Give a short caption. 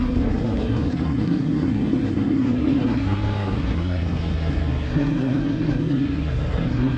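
CFMOTO 450MT parallel-twin engine running under way on a trail, its pitch rising and falling with throttle.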